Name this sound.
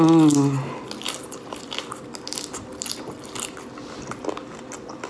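taco crunch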